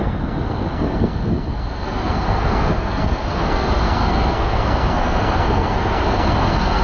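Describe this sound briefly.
Steady low rumble of heavy construction machinery and road traffic, with a faint high steady whine.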